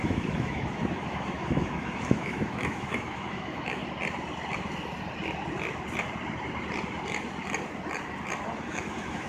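Steady city street noise with a low vehicle engine rumble, and faint short high chirps scattered throughout.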